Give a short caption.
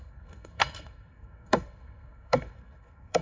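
Hatchet chopping wood.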